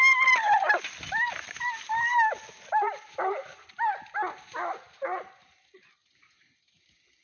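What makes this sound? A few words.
dog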